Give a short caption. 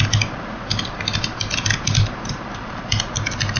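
Typing on a computer keyboard.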